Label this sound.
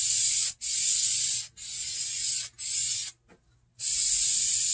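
spray can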